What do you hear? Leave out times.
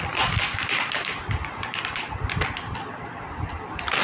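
Plastic popcorn packet crinkling as a child's hand picks popcorn out of it: a run of sharp crackles.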